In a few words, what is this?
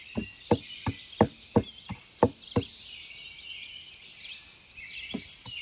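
chopping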